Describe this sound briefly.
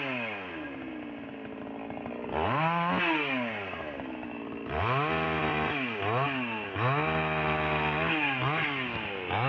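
Chainsaw revving up and falling back to idle over and over, about a dozen times, with some stretches held at full speed as it cuts pine wood.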